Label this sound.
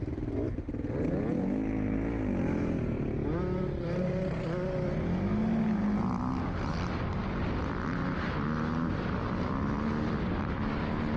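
ATV engine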